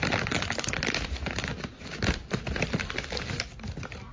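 Plastic bag of mini lollipops crinkling in irregular rustles as it is handled and a toddler reaches in for a lollipop.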